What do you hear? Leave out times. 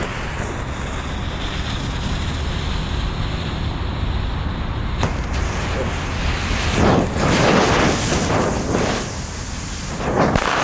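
A ring of firecrackers with preburners.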